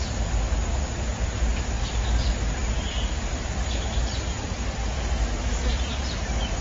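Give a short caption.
Outdoor wildlife ambience.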